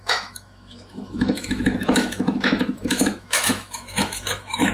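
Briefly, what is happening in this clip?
Two metal spatulas chopping cherry tomatoes on a stainless steel rolled-ice-cream pan: rapid, irregular clacks of the blades striking the metal plate, with stretches of scraping in between.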